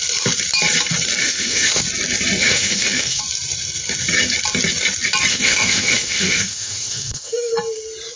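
Chopped ginger and garlic sizzling in hot oil in an aluminium pressure cooker, stirred with a metal ladle that scrapes and clicks against the pot. The sizzle quietens near the end.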